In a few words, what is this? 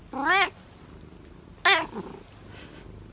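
cat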